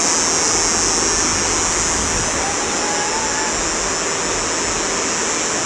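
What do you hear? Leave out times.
Steady rushing of a river heard from the hillside above, with wind in the vegetation.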